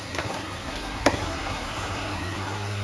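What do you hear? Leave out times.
A spatula stirring and scraping onions and capsicum in sauce in a non-stick wok.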